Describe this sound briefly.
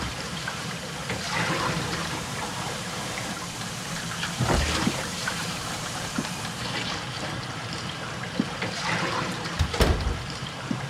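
Kitchen tap running into a sink while a plate and dishes are rinsed, with several sharp clinks of crockery.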